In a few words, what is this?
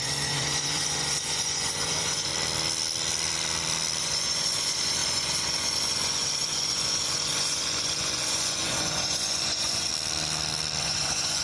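tractor engine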